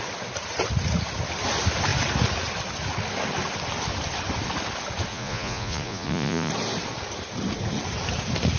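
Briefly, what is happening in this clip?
Muddy water sloshing and splashing as a herd of elephants wallows and bathes, with wind buffeting the microphone in uneven low gusts.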